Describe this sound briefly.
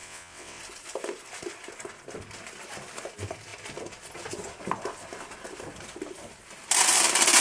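Goats eating corn kernels from a round pan: scattered small knocks and scrapes of muzzles and hooves in the pan.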